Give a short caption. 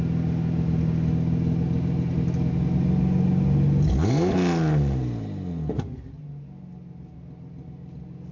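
Megasquirt fuel-injected GM 3.1L 60-degree V6 in an MGB GT, heard from behind at the tailpipe, running steadily at a raised speed.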